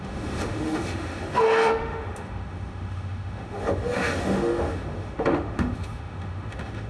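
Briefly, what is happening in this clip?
A vending cart's pull-out drawer slides open on its runners with a brief scraping squeal.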